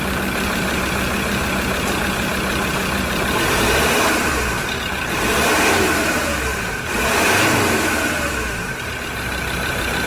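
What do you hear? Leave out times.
2017 Mazda BT-50's turbo-diesel engine running with the bonnet open.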